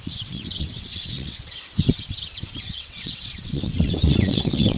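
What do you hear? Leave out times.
Many small birds chirping and twittering continuously, over low gusts of wind buffeting the microphone.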